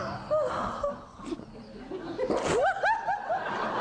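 People laughing, led by a woman's laughter, with a quick run of high-pitched laughs about two and a half seconds in.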